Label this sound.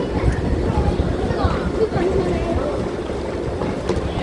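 train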